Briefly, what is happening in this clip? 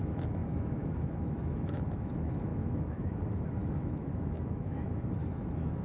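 Steady cabin noise inside the Shanghai Maglev train running at about 300 km/h: a loud, even rumble with faint steady tones above it.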